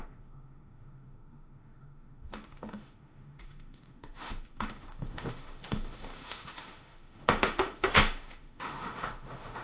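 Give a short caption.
Hockey card packs and a card tin being handled and opened on a counter: wrappers tearing and crinkling in short stretches, with irregular sharp knocks and clatter as boxes and the tin are picked up and set down.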